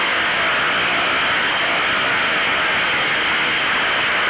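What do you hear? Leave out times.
Off-road dirt bike engine running under way on a hillside trail, heard as a steady, loud, rushing noise mixed with wind over the microphone.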